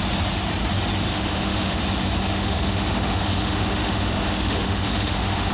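Diesel shunting locomotive's engine running steadily at low revs as it slowly propels a brake van.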